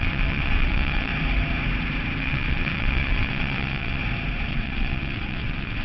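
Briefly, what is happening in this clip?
Small motorcycle engine running steadily while riding, mixed with wind rush on the microphone and a steady high whine.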